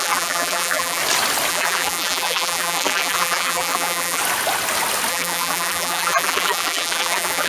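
Small forest stream running in the rain: a faint, steady hiss of flowing water, with scattered light ticks and taps throughout.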